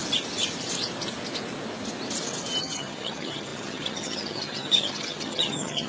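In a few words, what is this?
weaver bird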